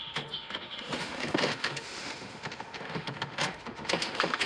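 Irregular clicks, taps and scrapes of a metal stereo mounting cage and its wiring being handled in a car's dashboard stereo aperture.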